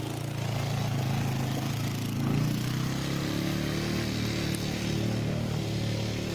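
Sport quad ATV engine running under throttle as the quad spins in circles, its pitch wavering and rising briefly a little under two and a half seconds in.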